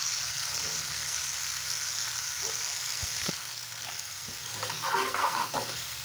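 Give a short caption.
Masala of tomatoes and green chillies frying in oil in a metal pot, sizzling steadily, while a metal spoon stirs it, scraping and clinking against the pot many times.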